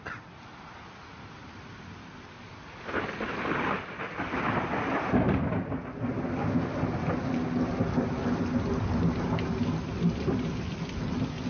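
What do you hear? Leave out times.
Thunderstorm: steady heavy rain and wind.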